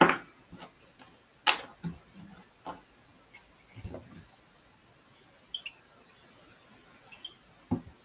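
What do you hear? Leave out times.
Scattered small clicks and taps at irregular intervals, about a dozen.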